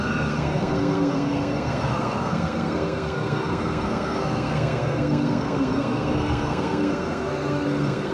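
Commercial upright vacuum cleaner running steadily as it is pushed over soiled carpet, pre-vacuuming dry soil before the carpet is cleaned. Its motor drone is even throughout, with a hum that wavers slightly in pitch.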